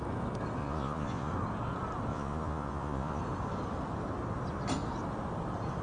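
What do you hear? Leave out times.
Steady low outdoor rumble, even and unchanging.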